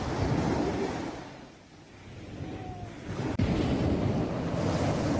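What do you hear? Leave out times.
Small sea waves breaking and washing up a sandy shore.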